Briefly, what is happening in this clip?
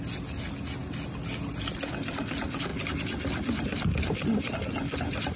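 A whisk beating egg yolks and sugar in a stainless steel bowl.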